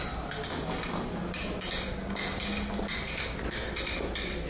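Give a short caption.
Footsteps climbing a stone staircase.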